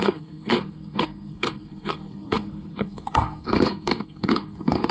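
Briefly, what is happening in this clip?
Close-miked crunching of chalk being bitten and chewed.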